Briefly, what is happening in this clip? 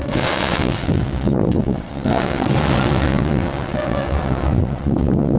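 Aerial firework shells bursting overhead.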